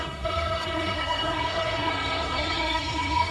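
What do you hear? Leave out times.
Diesel locomotive's air horn sounding two long blasts on one steady pitch.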